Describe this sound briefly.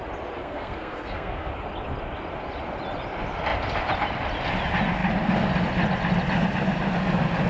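Steam train with passenger coaches passing.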